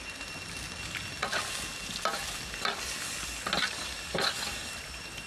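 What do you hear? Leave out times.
Metal ladle scraping and clinking against a black steel wok while a stir-fry is stirred.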